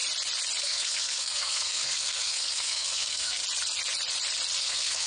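Pork and chicken pieces sizzling in hot oil in a nonstick frying pan: a steady hiss with fine crackling as the meat browns.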